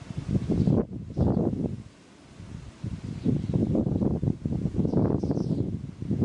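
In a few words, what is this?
wind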